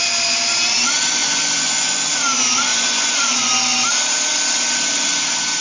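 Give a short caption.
Cordless drill spinning a Mothers Power Cone foam polishing cone against an aluminium snowmobile tunnel, working in metal polish.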